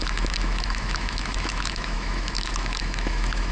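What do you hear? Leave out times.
Onboard sound of a trials motorcycle riding down a wet, stony track: its engine running steadily under many sharp ticks and crackles from rain and stones hitting the bike and camera, with wind rumbling on the microphone.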